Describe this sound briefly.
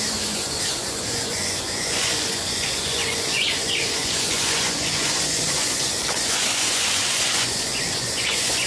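Lumps of charcoal clinking and clattering as they are dropped and arranged on the grate of a metal coal pot, in scattered bunches, over a steady high insect trill.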